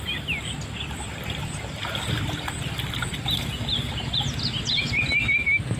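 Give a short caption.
Water splashing and sloshing as a man wades through a shallow pond, gathering in a gill net.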